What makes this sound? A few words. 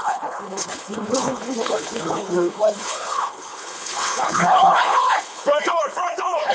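woman screaming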